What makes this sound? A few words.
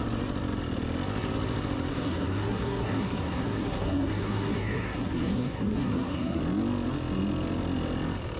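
dirt bike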